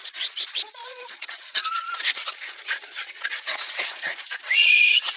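Excited hunting dogs whining, with short wavering whines and a louder high whine near the end, over scuffling and clicks of paws on dry, twig-strewn ground.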